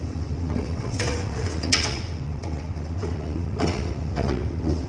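Hands handling cables and connectors in a radar display console, a few short clicks and knocks of plastic and metal parts, the sharpest about two seconds in. A steady low hum runs underneath.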